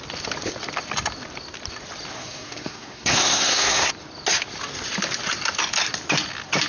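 Airsoft electric rifle, a G36-style gun with a drum magazine, firing a full-auto burst of just under a second, loud and hissy, starting and stopping abruptly about halfway through. Scattered sharp clicks follow.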